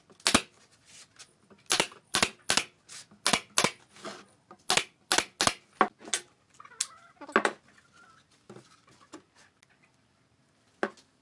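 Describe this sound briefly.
Pneumatic brad nailer firing nails into wood: sharp, short shots, mostly in quick runs of two to four with pauses between.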